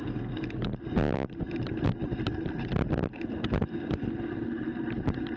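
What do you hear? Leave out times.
Bicycle rolling over a bumpy dirt trail, heard from a camera mounted on the rider or bike: wind buffeting the microphone, irregular knocks and rattles as the wheels hit bumps, and a steady low drone underneath.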